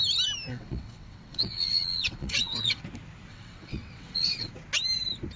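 Gulls calling: a series of short, high-pitched cries, about six of them, some coming in quick pairs.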